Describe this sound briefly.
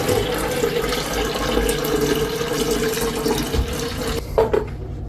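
Tap water running into a stainless-steel-lined electric kettle with a steady tone under the splashing as it fills.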